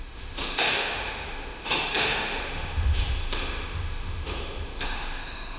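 Squash rally: the ball cracks off rackets and the court walls roughly once a second, the loudest hits about a second and two seconds in, with dull thuds of players' feet on the court floor.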